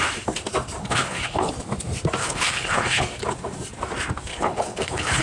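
Hand pressing and squeezing powdered laundry detergent in a washing machine drum, making irregular crunches and crackles.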